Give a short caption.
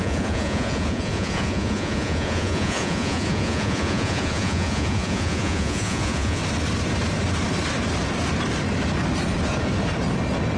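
Freight train cars rolling past close by: a steady, loud rumble of steel wheels on the rails, with scattered clicks and clanks as the wheels pass over the rail joints.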